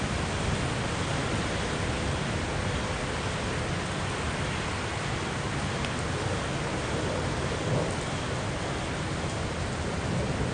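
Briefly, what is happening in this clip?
Steady rain falling on a wet platform and railway tracks, an even hiss throughout.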